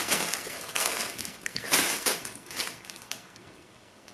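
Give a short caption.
A crinkly cat play tunnel rustling and crackling in irregular bursts as a kitten and a cat scramble in and around it.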